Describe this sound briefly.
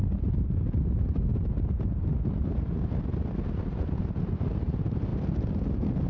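Wind buffeting the microphone: a loud, steady, rough rumble with no pitch.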